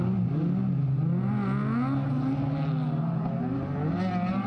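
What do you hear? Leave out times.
Autocross race cars' engines revving hard on a dirt track, several at once, their pitch rising and falling over and over as the drivers accelerate, shift and lift through the bend.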